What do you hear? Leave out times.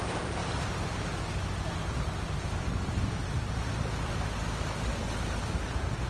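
Sea surf washing and breaking into a narrow rocky inlet, a steady rushing of churning water, with wind rumbling on the microphone.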